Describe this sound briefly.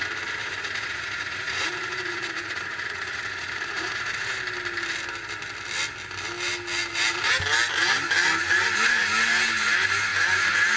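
Several liquid-cooled 440 two-stroke race snowmobile engines idling.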